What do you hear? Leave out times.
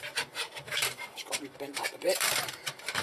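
Thin sheet-steel panels of a satellite receiver's case being handled and fitted back together.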